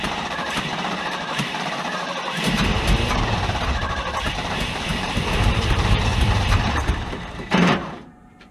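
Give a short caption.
The 1974 Ford F-350's 390 V8 running unevenly, its deep low rumble swelling and fading in three long stretches.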